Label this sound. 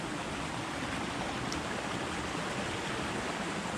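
stream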